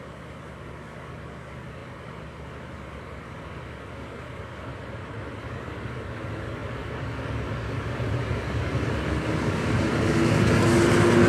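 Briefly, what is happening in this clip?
A LOCON diesel-hydraulic locomotive approaches and passes close by.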